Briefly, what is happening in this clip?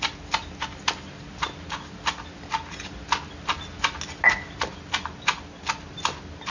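Wooden pestle pounding shredded green papaya in a mortar for som tam.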